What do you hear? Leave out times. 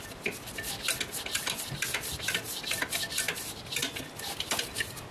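A ratchet wrench clicking in quick, irregular runs as bolts are worked, with metal tools clinking against the engine.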